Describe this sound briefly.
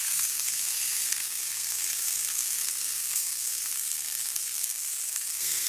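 Thick almaco jack fish steak sizzling in a ridged cast iron grill pan on a stove that has just been switched off, a steady dense hiss of frying.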